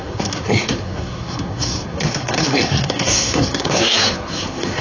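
Scuffs, knocks and rustling as someone climbs up metal diamond-plate steps into a truck cab, with handling noise on the phone.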